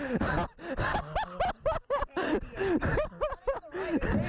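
Several people laughing and calling out excitedly, their voices overlapping in quick, high-pitched bursts with no clear words.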